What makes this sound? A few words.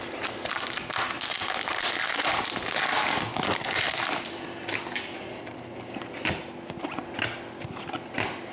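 foil wrapper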